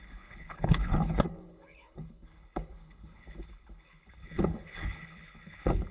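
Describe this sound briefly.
Wheels of a dryland mushing rig rolling over a dirt forest trail.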